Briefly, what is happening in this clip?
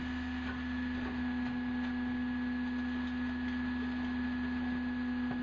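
Peterbilt 320 garbage truck's engine idling.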